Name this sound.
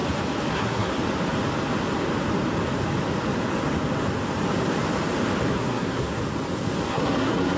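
ocean waves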